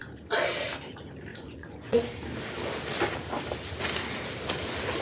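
Fabric rustling from a padded Selk'bag sleeping-bag onesie being handled and pulled on: a short loud swish about half a second in, then softer swishes on and off.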